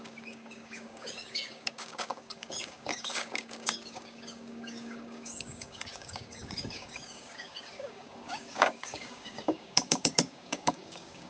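Light knocks, scrapes and clicks of a plywood siding panel being handled and set against a house wall, with a quick run of about six sharp taps a little past nine and a half seconds in.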